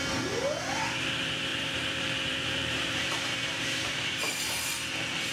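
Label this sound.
lumber unscrambler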